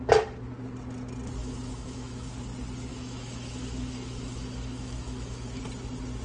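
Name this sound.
frying pan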